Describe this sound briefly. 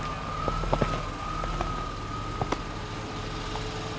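A steady high tone, wavering slightly in pitch.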